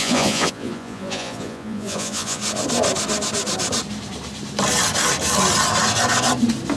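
Scratchy rubbing and scraping of drawing tools on paper in rapid strokes. About four and a half seconds in comes a louder run of quick scraping, as a pencil is shaved with a blade.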